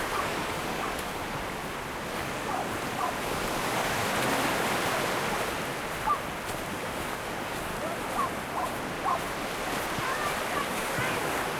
Content warning
I recorded this sound while walking to the firth of forth in Scotland near the town of Kirkcaldy. In the distance you can hear dogs barking.
seaside, waves, shore, beach, water, sea, coast, wave